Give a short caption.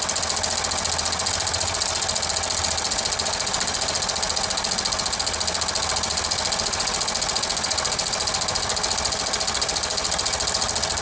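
Super 8 film projector running: a fast, even mechanical clatter with hiss.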